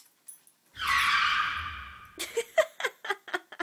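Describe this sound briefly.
A Yorkshire terrier slipping and scrambling on a hardwood floor.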